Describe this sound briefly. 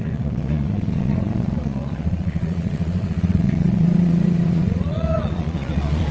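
Busy street ambience: small motorbike engines running and passing, with the voices of people nearby mixed in.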